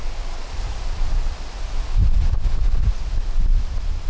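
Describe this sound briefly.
Strong gusty wind buffeting the microphone, a low rumble that comes and goes in gusts.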